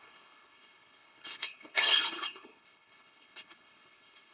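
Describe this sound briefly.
Lid of an enamel coffee pot clinking against the pot as it is lifted off.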